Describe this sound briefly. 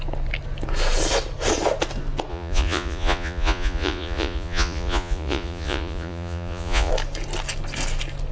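Close-up eating sounds of raw prawns topped with fish roe being bitten, sucked and chewed: dense crackly clicks with louder crunchy bursts now and then. A steady low hum runs underneath.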